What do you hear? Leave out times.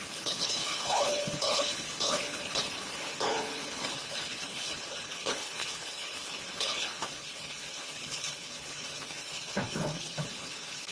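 Fried tofu with onion and chili sizzling in a hot pan while being stirred, a steady hiss broken by frequent short scrapes and knocks of the utensil against the pan.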